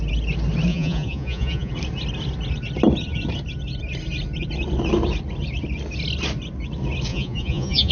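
Dense, continuous chirping of small birds. A sharp snip about three seconds in and a lighter one about three seconds later, from scissors trimming a chick's wing feathers.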